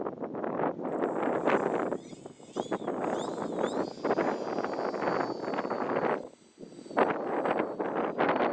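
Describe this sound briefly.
Heavy wind buffeting the microphone in gusts.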